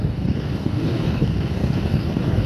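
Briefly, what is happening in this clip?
Steady low rumble of wind buffeting the microphone, mixed with the running noise of a vehicle moving along a road.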